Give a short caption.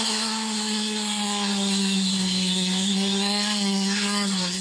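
Handheld pen-style electric grinder whining as its bit grinds into a cured epoxy resin coaster. The motor's pitch sags under pressure and recovers, with three brief dips where the grinding lets up.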